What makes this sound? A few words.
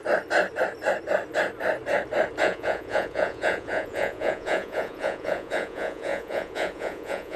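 model train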